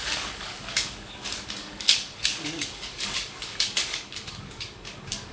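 Crinkly rustling of plastic packaging and nylon tent fabric being pulled out and handled, with clicks and clatter from a bundle of folded tent poles. The sound comes as irregular short rustles and sharp clicks, sharpest about two seconds in.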